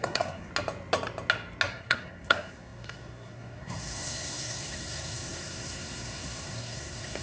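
A quick run of sharp ringing taps as the garlic is knocked out of its dish into the pot, then, about three and a half seconds in, diced onion drops into the hot oil and a steady sizzle starts in the stainless steel pot.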